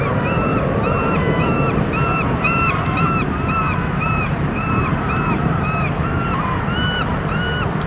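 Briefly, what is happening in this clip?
A flock of gulls calling.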